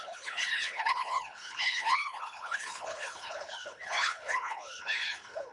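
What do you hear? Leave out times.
A group of children and women laughing and squealing excitedly, with high-pitched overlapping voices and short shouts.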